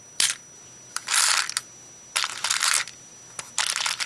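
Beads clicking and rattling against each other and a plastic storage box as they are handled and sorted, in several short bursts with a sharp click about half a second in.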